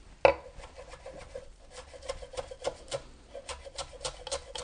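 Chef's knife chopping fresh parsley on a wooden cutting board: a run of light, quick taps, about four a second, with one louder knock about half a second in.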